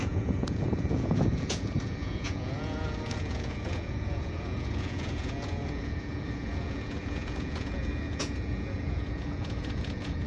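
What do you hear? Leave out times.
A fishing boat's engine running steadily under way, heard inside the wheelhouse as an even, low drone with a few sharp clicks scattered through it.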